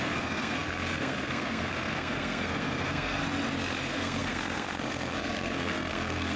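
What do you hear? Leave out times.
A pack of Honda-engined quarter midget race cars running at speed on an oval track, their small single-cylinder four-stroke engines blending into one steady drone.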